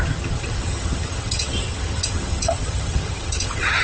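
About five sharp, faint clicks, scattered unevenly, from a computer input device being worked while editing on screen.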